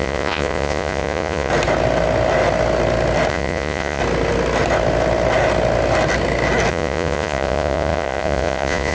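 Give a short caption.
Stepper motors of a 2000 mW diode laser engraver running while it engraves.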